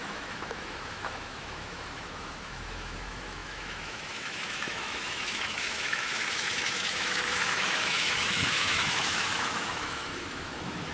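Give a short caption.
Rain hissing steadily on wet pavement and parked cars.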